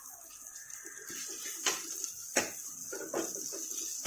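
Steel ladle clinking against an earthenware cooking pot while stirring chopped onions and chillies: three sharp knocks, the loudest near the end.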